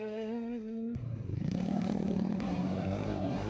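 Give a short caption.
Rally-raid cars' engines revving hard as they pass one after another, the pitch climbing and dropping with each gear change and lift-off.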